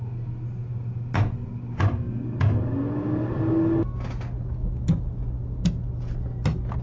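Three rocker wall switches flipped one after another, three sharp clicks about two-thirds of a second apart, followed by a faint rising whine. Then a run of lighter clicks as the switches of a Hakko 702 soldering and rework station are pressed, over a steady low hum.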